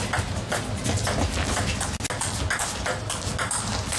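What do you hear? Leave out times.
Sharp clicks of a table tennis ball striking bats and table during rallies, over the murmur and calls of an arena crowd.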